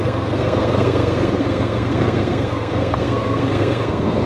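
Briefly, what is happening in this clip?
Motorcycle engine running steadily at low speed over a rough dirt track, its pitch wavering up and down with the throttle.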